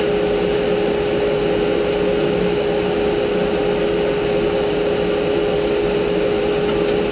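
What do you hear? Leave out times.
Table saw running with a steady, unchanging hum while a pine strip is fed across the blade to cut a groove.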